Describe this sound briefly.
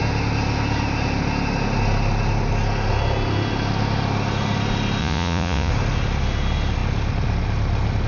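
Heavy logging machine's diesel engine running steadily, its pitch shifting a few times.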